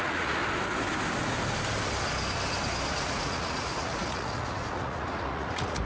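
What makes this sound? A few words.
car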